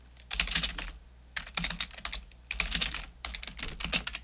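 Computer keyboard being typed on in several quick runs of keystrokes, with short pauses between the runs.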